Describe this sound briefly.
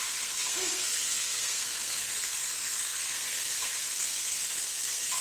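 Ground beef sizzling in very hot vegetable oil in a stainless steel stock pot while it is stirred, a steady hiss as the meat starts to brown.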